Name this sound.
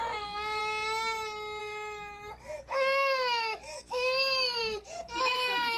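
baby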